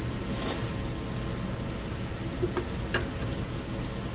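Steady low hum with two light clicks about two and a half and three seconds in, as a steel turbo exhaust manifold is handled and set against a magnetic welding holder on a workbench.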